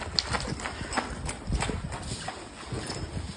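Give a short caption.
Hoofbeats of a ridden horse striking the dirt footing of an arena, a rapid run of dull thuds.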